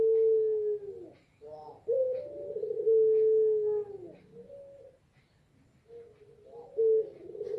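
Female puter pelung, a ringneck dove breed, cooing to call a male: three long drawn coos, each held on one low note and dropping at its end, with short notes between them.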